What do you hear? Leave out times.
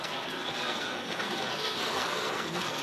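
Steady mechanical clatter and hum of a tug's diesel engine running as the tug pushes a barge out of the lock chamber.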